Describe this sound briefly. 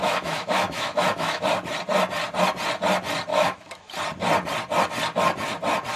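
Hand saw cutting through a wooden plank in steady, rapid back-and-forth strokes.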